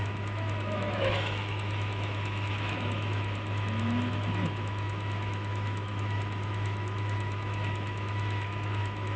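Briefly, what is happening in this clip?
Steady low hum heard from inside a car.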